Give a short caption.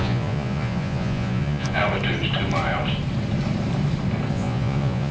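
Steady low rumble of the Saturn V rocket climbing after liftoff, from Apollo 11 launch footage played back over loudspeakers in a room.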